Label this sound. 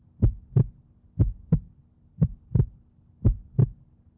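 drum beat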